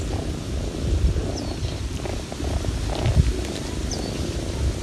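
Ginger cat purring steadily, a low rapid rumble, with two short high chirps that fall in pitch.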